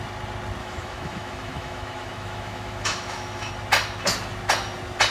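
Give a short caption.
Mobile crane's diesel engine running steadily with a low hum as it hoists a roof section.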